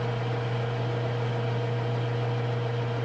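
Weiler DA 260 engine lathe running under power with the spindle turning in its high speed range: a steady low hum from the motor and headstock gearing, with a fainter steady higher tone above it.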